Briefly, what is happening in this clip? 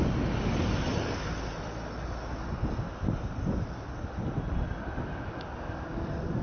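Strong headwind rumbling on the microphone of a camera on a moving bicycle, mixed with city traffic noise.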